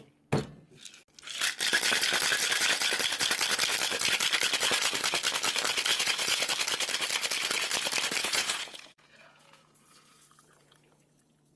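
A metal shaker tin is knocked down onto a pint mixing glass with a sharp clank and a second tap just after. Then ice rattles in the sealed Boston shaker in a fast, even rhythm for about seven seconds before it stops.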